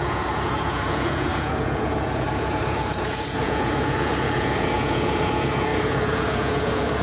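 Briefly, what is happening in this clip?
Tractor engine running steadily under load while pulling a maize planter, a loud, even drone with a fast mechanical pulsing.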